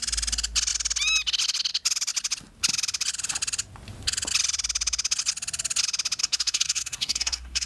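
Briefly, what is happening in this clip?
Small caged songbirds singing and chattering almost without a break in fast, high-pitched trilling phrases, with short pauses between bursts.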